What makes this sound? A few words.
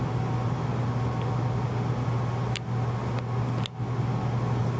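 machine hum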